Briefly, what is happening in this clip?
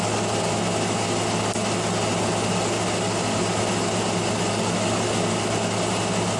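Steady low hum under an even hiss, with one faint tick late on.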